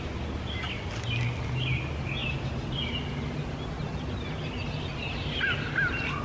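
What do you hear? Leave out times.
Small birds singing outdoors, short chirped phrases repeated over and over.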